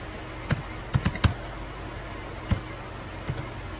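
Computer keyboard being typed on: irregular single key clicks, with a quick run of several keystrokes a bit over a second in and more near the end, over a faint steady low hum.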